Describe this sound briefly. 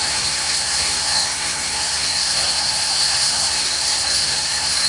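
Vertical band saw running and ripping a mahogany slab lengthwise: a steady machine drone with the even noise of the blade cutting through the wood.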